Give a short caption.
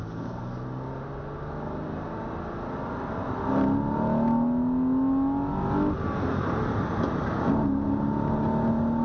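2003 Porsche Boxster S flat-six engine accelerating, heard from inside the cabin. Its pitch climbs through the gears.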